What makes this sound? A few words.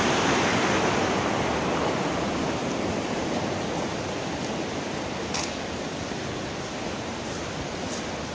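stream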